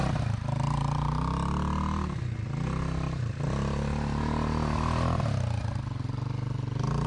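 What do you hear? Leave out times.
Quad bike engine revving up and down again and again as the ATV is ridden in tight turns.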